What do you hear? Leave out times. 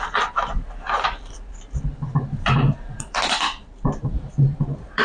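Playing cards being picked up off a felt-covered table and squared and tapped into a deck by hand: a run of short crisp card snaps and scrapes.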